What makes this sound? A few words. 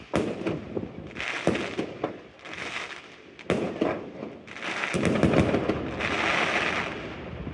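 fireworks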